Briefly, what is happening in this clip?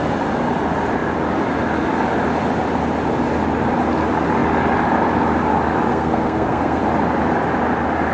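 Steady hum of the Asuka II cruise ship's machinery under way, with a constant noisy rush of wind and water on the open deck.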